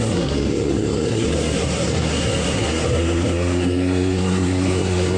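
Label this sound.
motorcycle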